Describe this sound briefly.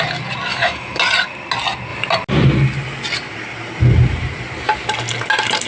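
A metal spoon stirring and clinking against bowls while liquid ingredients are mixed, with many short irregular clinks over a low hum.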